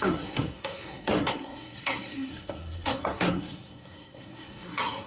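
Wooden spatula stirring chicken pieces and cream in a nonstick frying pan: soft scraping broken by about eight irregular sharp knocks of the spatula against the pan.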